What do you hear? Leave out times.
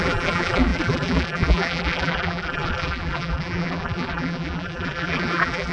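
Skis sliding and scraping over packed snow during a downhill run, with wind rumbling on the camera microphone.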